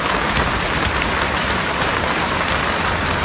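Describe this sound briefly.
Steady rain falling on dense leafy foliage.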